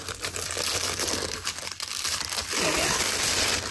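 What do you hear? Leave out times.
Paper packaging of an advent calendar gift being opened by hand.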